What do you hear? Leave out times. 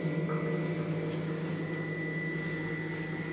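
Singing bowls ringing in long sustained tones.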